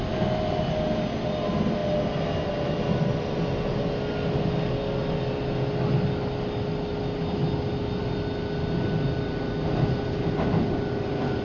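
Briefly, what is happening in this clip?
A Keihan 3000 series electric train heard from inside a carriage while running.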